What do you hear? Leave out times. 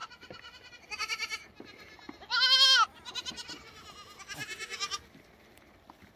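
Goat kids bleating repeatedly: about a dozen high, quavering calls at different pitches, some close together.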